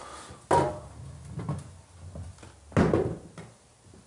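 Two knocks on a wooden table, one under a second in and another about three seconds in, with faint low handling noise between.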